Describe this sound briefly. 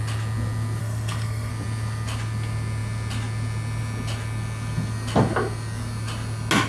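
Small hammer tapping a pin through a thin wooden plank into a model ship's hull: one tap.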